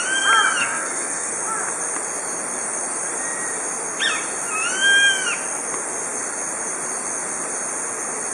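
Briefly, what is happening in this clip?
Grey-faced buzzard (sashiba) calling.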